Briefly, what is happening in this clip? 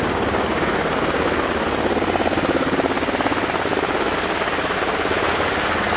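UH-60J rescue helicopter running steadily: rotor noise over the whine of its turboshaft engines.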